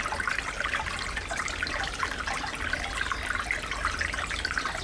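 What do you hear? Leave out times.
Light rain falling on forest leaves: a steady patter of many small drops.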